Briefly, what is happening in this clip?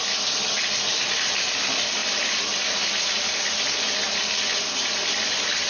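Water running steadily from a bathtub spout into a tub as the bath fills, turned on at the wall valve just as it starts.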